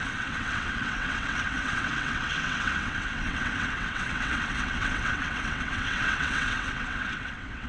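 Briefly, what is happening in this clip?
A car driving along a road.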